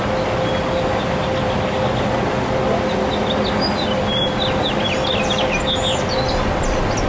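Outdoor ambience: small birds chirping in short, rapid calls from about three seconds in, over a steady background noise and a faint continuous hum.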